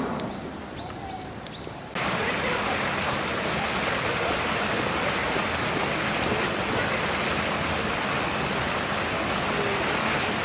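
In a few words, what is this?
rushing noise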